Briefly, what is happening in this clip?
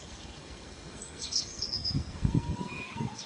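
Tawny owls calling: short, faint wavering hoots repeated at intervals.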